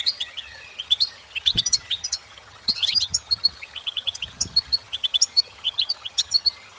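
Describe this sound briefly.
Goldfinch singing: a fast, unbroken stream of high twittering chirps and trills, with a few faint low thumps.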